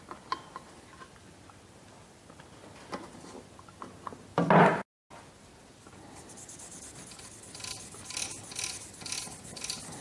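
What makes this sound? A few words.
pad rubbing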